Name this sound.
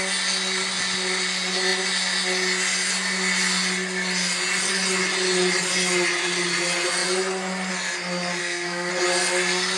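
sander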